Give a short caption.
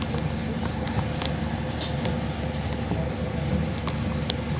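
PAZ 320405-04 bus engine idling steadily, heard from inside the cabin, with scattered light clicks and rattles from the bus body.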